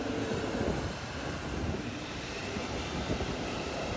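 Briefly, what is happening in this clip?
Jet airliner's turbofan engines running, a steady rush of engine noise.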